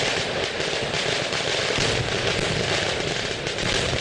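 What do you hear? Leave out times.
Fireworks going off in a continuous barrage: a dense, unbroken crackle of rapid small bangs at steady loudness, with no single big blast standing out.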